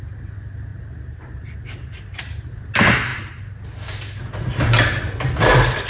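Kitchen handling noise over a low steady hum: a sudden sharp noise about two and a half seconds in that fades quickly, then softer rustling and another loud sudden noise near the end.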